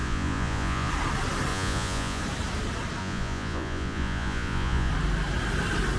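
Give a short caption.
City road traffic on a wet road: vehicle engines giving a steady low rumble, with the hiss of tyres on wet asphalt.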